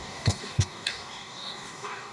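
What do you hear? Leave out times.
Scattered light clicks and knocks of a Zenith Stromberg carburettor water choke housing and its small metal parts being handled and set down on a workbench.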